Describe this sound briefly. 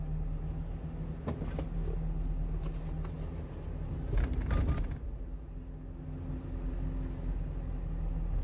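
The diesel engine of a 1-ton refrigerated box truck running steadily, with low road rumble, heard from inside the cab.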